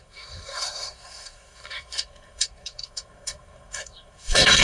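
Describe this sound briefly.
Rusty toy truck parts being handled as the wheels and axle rod come off the chassis: small scrapes and clicks.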